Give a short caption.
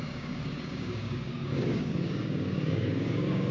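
2018 Triumph Street Scrambler 900's parallel-twin engine running through a Vance & Hines exhaust.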